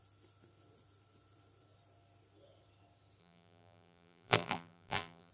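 A black pepper shaker being shaken over a bowl of seasoned meat: two short, sharp bursts about half a second apart near the end, otherwise near-quiet room tone with a few faint ticks.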